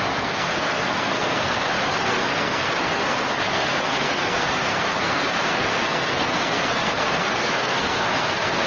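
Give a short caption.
Steady heavy rain falling on leafy garden vegetation, an even hiss that does not let up.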